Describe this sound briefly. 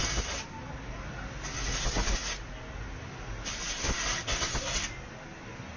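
Stick-welding arc from a repaired Power Craft inverter welder: a run of sharp clicks as the electrode is tapped and scratched to strike.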